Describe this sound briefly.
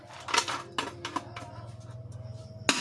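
Hammer blows on a tool held against the metal body of a rice cooker being broken down for scrap.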